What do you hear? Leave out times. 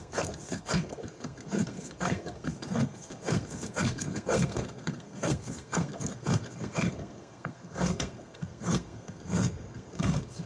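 Hand blade shaving a seasoned hickory axe handle clamped in a vise.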